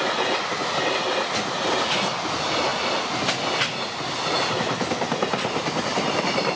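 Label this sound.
freight train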